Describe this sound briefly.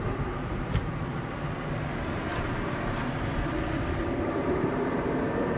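New Holland T6.160 tractor's diesel engine running steadily, heard from inside the cab.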